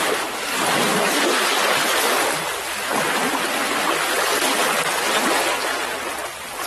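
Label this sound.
sea waves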